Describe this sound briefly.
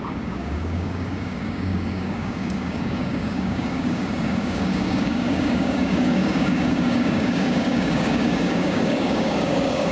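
JR Freight EF64 DC electric locomotive running by with its train.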